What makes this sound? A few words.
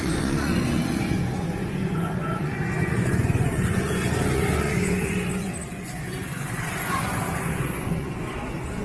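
vehicle engine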